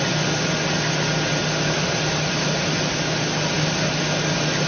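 Steady low hum with an even hiss of room background noise, with no distinct taps or other events.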